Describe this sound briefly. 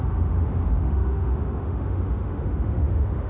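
Steady low rumble of a motor vehicle driving on the road.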